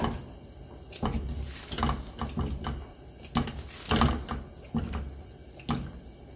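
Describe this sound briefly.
Kitchen scissors snipping through sundae (Korean blood sausage), the cut chunks dropping into a frying pan with a little oil: an irregular run of short snips and soft landings.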